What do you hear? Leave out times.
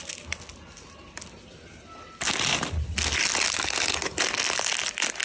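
Thin plastic packaging bags crinkling and rustling as they are handled and unwrapped. The sound comes in several spells with short quiet pauses between them.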